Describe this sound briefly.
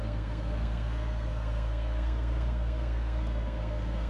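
Diesel engine of a Hoa Mai truck loaded with acacia logs, running low and steady as it crawls down a steep dirt hillside track, getting louder as it comes closer.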